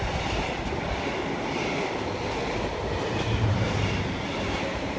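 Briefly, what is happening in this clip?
Freight train passing at speed.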